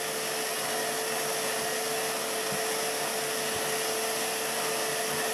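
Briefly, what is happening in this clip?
Titan TTB350VAC 1300 W wet and dry vacuum cleaner running steadily with a motor whine while its floor head is pushed over a carpet rug, picking up fluff and dirt.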